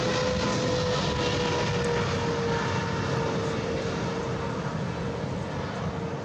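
Boeing 777-300ER's GE90-115B turbofan engines on final approach to landing: a steady jet rumble carrying a whine that drifts slowly lower in pitch and eases off slightly near the end.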